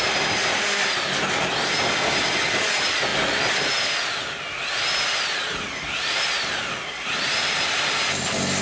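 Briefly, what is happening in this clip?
Bosch rotary hammer boring through a concrete block wall with a 2.5-inch core bit, running loud and continuously.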